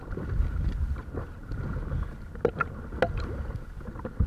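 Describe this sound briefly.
Water lapping and slapping against the hull of a paddled kayak or paddleboard, with irregular sharp knocks and splashes over a steady low rumble of water and wind on the microphone.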